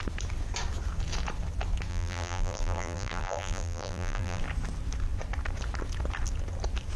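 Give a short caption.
Close-miked chewing and mouth sounds of someone eating a soft food: many small wet clicks and smacks, over a steady low hum.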